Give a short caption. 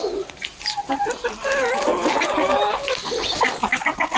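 A flock of backyard hens clucking, with many short calls overlapping one another.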